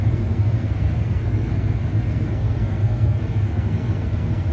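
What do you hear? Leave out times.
Johnson high-speed passenger elevator cab ascending.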